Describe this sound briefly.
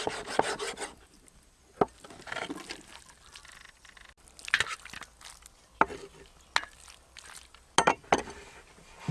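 Irregular knocks, scrapes and rubbing sounds of handling.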